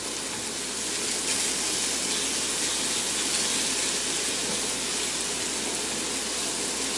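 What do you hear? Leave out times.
Finely chopped onion and garlic sautéing in oil in a small nonstick frying pan over a gas flame: a steady sizzle, with a silicone spatula stirring and scraping through the mix.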